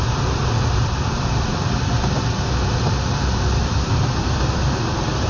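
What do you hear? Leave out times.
Steady rush of air with a low rumble inside an ASK21 two-seat glider's cockpit under aerotow, unchanging throughout.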